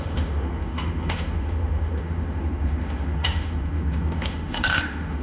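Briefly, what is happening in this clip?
Plastic clicks and small rattles from a self-cleaning slicker brush being handled, its metal pins pushed out and retracted.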